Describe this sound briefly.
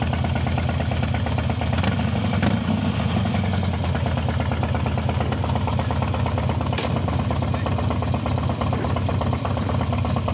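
Harley-Davidson Super Glide's air-cooled V-twin running at low revs just after being started.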